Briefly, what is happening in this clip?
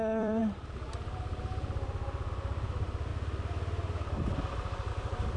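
Motorcycle engine running steadily while riding, a low rapid throb of firing pulses.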